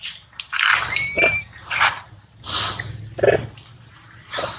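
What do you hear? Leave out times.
A macaque chewing and crunching food close to the microphone: irregular crackling bites.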